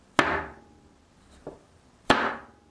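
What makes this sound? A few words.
cake tin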